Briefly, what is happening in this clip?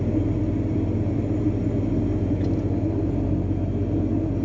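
Turboprop airliner's engine and propeller running steadily at low power, heard from inside the cabin as a steady drone with a deep hum.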